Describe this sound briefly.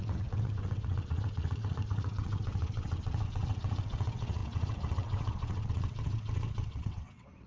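Vintage motorcycle engine running close by as it is ridden, its fast pulse rising and easing with the throttle.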